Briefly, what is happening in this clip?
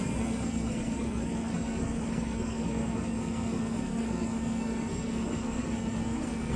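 Steady drone of heavy diesel machinery running.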